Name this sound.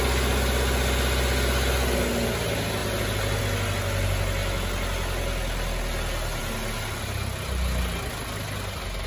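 diesel engine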